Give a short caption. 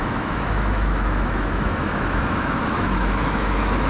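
Road traffic noise on a city street.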